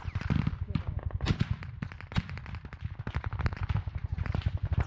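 Heavy small-arms gunfire in a firefight: many rifle shots in quick, overlapping succession, some close and sharp, others further off, with especially loud cracks about one and a half and two and a half seconds in.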